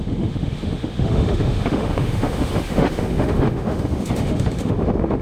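Wind rumble buffeting the microphone, mixed with a road vehicle driving past.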